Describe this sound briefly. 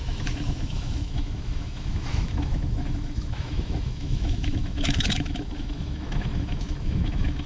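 Bicycle being ridden along dirt singletrack: a steady low rumble of wind and trail noise on the microphone, broken by scattered sharp clicks and rattles as the bike goes over bumps.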